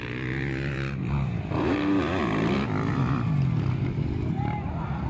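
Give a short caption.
Several motocross dirt-bike engines revving hard as the bikes race round the track, their pitch rising and falling again and again as riders open and close the throttle.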